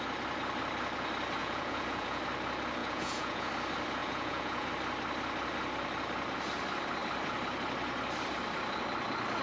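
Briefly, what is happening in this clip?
Cummins M11 straight-six diesel of an ERF EC11 lorry running steadily at low revs, heard from the cab while the lorry is rocked back and forth on the pedals. A few short, faint hisses come and go over it.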